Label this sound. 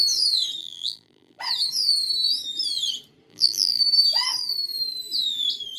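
bird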